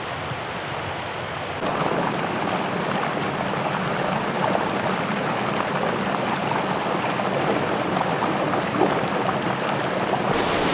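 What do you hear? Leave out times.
Flowing water rushing steadily, a stream's even noise that changes abruptly in level and tone a few times.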